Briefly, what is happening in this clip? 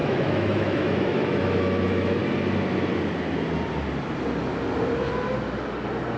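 A 1976 Mohr harbour crane working its grab: its hoist and slewing drives run with a steady mechanical rumble and a motor whine that shifts in pitch.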